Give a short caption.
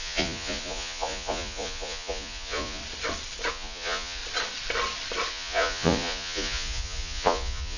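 Fried rice sizzling in a hot wok while a wooden spatula stirs and turns it, with frequent quick, irregular scrapes and knocks of the spatula against the wok over a steady sizzle.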